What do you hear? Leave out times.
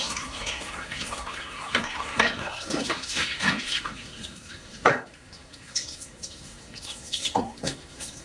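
Washing up by hand at a kitchen sink: tap water running and splashing in spells, with knocks and clatter of dishes.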